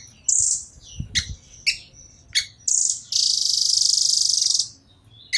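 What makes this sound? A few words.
nuthatch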